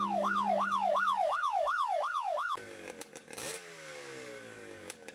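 A siren in a rapid up-and-down yelp, about three sweeps a second, over a steady engine drone; it cuts off suddenly about two and a half seconds in. A motorcycle engine follows, its revs falling, with scattered sharp clicks.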